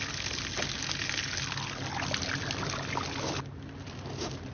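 Water running from a hose and splashing into the opened belly of a gutted rainbow trout, rinsing out the cavity after gutting. The flow stops suddenly about three and a half seconds in.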